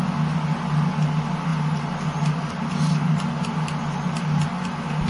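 A steady low background hum, with faint light taps and rustling as flour is shaken through a metal mesh sieve.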